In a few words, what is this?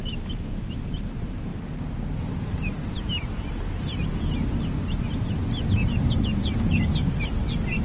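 chicken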